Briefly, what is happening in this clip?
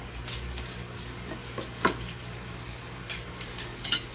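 Metal spoon and fork clinking and scraping on plates during a meal.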